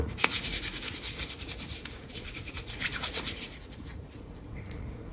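Hands rubbing together with sanitiser from a pump bottle: a few soft clicks as it is dispensed, then quick, even, faint rubbing strokes that fade out about four seconds in.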